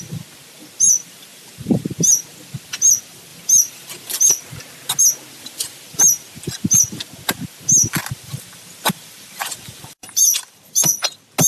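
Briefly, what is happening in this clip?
Metal digging blade striking and cutting into soil around a bamboo shoot, in a string of short sharp chops.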